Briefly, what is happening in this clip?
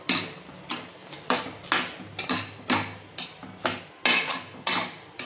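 Spatula knocking and scraping against the inside of a metal pressure cooker pot while stirring rice in coconut milk.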